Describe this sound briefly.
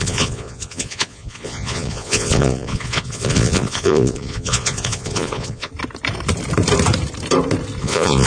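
A metal hand tool striking and prying at a loose rock face: repeated sharp clinks of metal on stone, with broken stones clattering and sliding down in a few longer rushes.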